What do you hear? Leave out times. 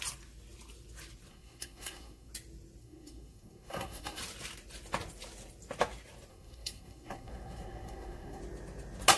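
Leafy greens being put into a metal pot of hot water for blanching and handled with tongs.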